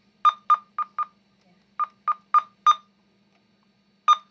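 Icom IC-2100 FM transceiver giving short key beeps as its buttons and knob are worked: nine in all, two quick runs of four and one more near the end, over a faint steady hum. No squelch hiss comes through between the beeps, the sign of its fault: the squelch opens silent and the radio cannot receive.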